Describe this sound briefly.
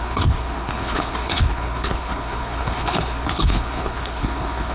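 Shiny football trading cards being handled and flipped through by hand.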